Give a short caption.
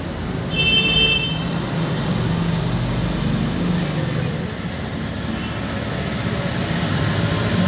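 Steady low background traffic noise.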